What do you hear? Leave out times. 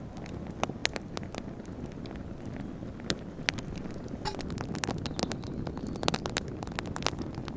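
Wood campfire crackling, with many irregular sharp pops over a soft hiss of flame.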